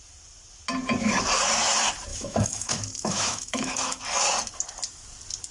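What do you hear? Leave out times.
Wooden spatula scraping and knocking against a nonstick frying pan as a gözleme is pushed and lifted, with several sharp clicks over a faint sizzle of hot oil.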